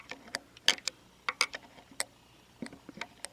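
Irregular light metallic clicks and taps of a screwdriver working in the bearing cup of an air conditioner fan motor's end bell, picking at the washers there.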